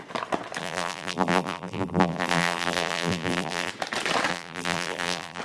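Crinkling and crackling of blind-box toy packaging being handled and opened by hand.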